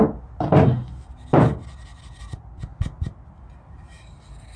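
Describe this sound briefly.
Hand-tool work on wood: a series of short, sharp scraping strokes at irregular intervals, with pauses between groups of strokes.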